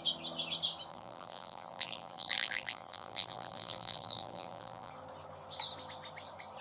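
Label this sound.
birds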